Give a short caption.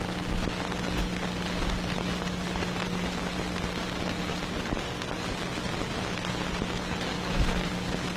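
Crackle and scattered pops of an old film soundtrack's surface noise.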